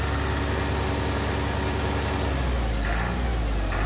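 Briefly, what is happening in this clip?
New Holland TS90 tractor's diesel engine running.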